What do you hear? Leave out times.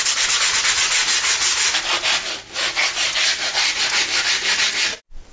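Sandpaper rubbed by hand over a thin fibreboard panel in fast, even back-and-forth strokes; the paper is 120 grit.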